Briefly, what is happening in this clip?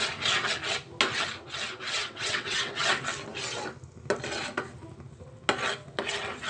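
A spoon scraping and stirring bubbling sugar caramel in a pan, in irregular strokes with a few sharp clicks against the pan. The sugar and water are caramelizing over low heat and are stirred from the sides so they do not burn.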